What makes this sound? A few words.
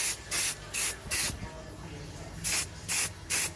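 spray can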